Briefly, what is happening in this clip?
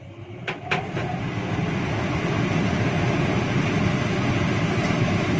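Kitchen range hood extractor switched on.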